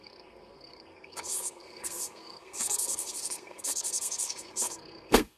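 Crickets chirping in regular high pulses and trills, a night-time ambience, ending in a sharp click about five seconds in, after which the sound cuts off.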